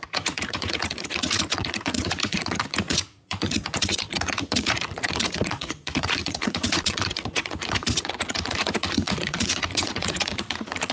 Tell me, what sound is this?
Sound effects > Objects / House appliances
CMPTKey Cinematis RandomFoleyVol5 Peripherals Keyboard Generic Typing Fast
Urgent, percussive, rapid typing with a crisp mechanical attack. This is one of the several freebies from my Random Foley | Vol.5 | Peripherals | Freebie pack.
clicky, fast, foley, keyboard, mechanical, percussive, peripheral, rhythmic, typing, urgent